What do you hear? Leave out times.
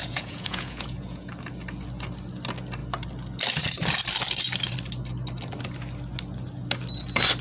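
A duplex receptacle being pushed into a metal electrical box and mounted.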